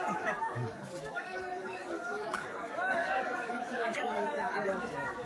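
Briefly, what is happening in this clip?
Several people talking over one another, unintelligible chatter from a group of onlookers, with a few faint clicks.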